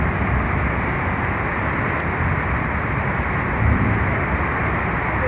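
Heavy monsoon rain pouring down steadily, a dense even hiss.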